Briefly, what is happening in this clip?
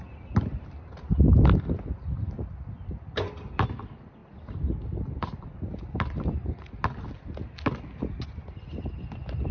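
A basketball dribbled on an outdoor asphalt court: a run of sharp bounces throughout.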